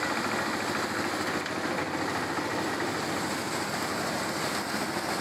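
Motorised drum thresher running steadily as bundles of green crop stalks are fed by hand into its spinning drum: a loud, constant mechanical noise.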